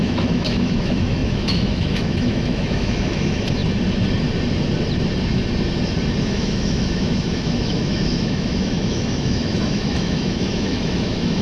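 Passenger express train running at speed, heard from alongside a coach: a steady rumble of wheels on rail, with a few sharp clicks about a half to two and a half seconds in.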